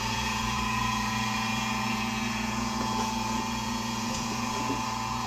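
Marine air-conditioning unit running: a steady hum with a few held tones.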